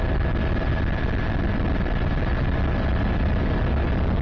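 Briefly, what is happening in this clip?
Helicopter cabin noise, very loud and steady: the rotor and turbine engine drone with a heavy low rumble and a steady high whine over it. The recording is loud and harsh.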